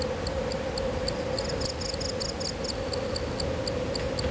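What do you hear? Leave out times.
Crickets chirping.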